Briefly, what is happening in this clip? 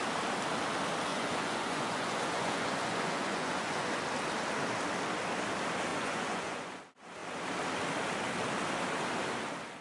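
River rapids rushing over rocks in a steady, loud roar of water.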